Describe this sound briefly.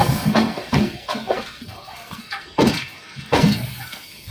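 Passenger express train running at speed, heard through an open window.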